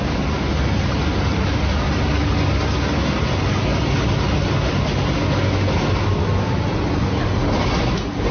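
KAI CC203 diesel-electric locomotive pulling a train in alongside the platform, its engine giving a steady, loud low rumble. A brief louder rush of noise comes about seven and a half seconds in.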